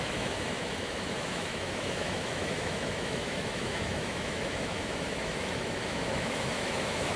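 Heavy sea surf breaking against a basalt column cliff, a steady dense rush of crashing and draining whitewater.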